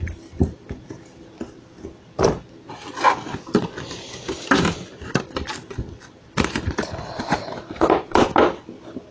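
Soft, sticky slime squished and pulled on a tabletop, making irregular wet crackles and clicks, then dropped into a clear plastic tub. The plastic tub gives a few louder knocks near the end.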